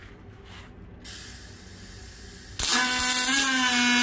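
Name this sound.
welding arc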